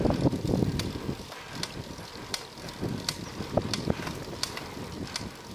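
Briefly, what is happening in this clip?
Sound of riding a road bicycle as picked up by a camera on the bike: a steady rush of road and wind noise, sharp irregular ticks and rattles from the bike and mount, and several louder low rushes.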